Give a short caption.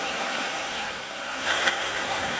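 Longarm quilting machine stitching, its motor and needle running with a steady hum as the machine is guided around a circle.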